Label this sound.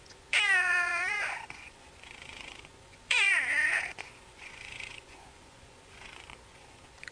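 cat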